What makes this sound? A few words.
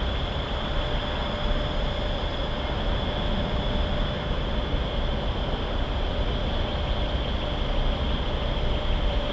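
freight train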